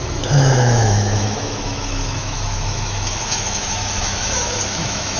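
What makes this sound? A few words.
human voice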